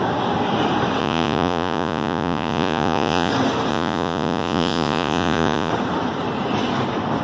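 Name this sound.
train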